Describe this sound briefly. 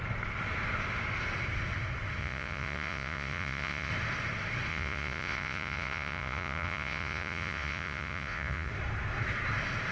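Steady rush of airflow over the microphone of a paraglider in flight, a constant low rumble with a hissing band above it.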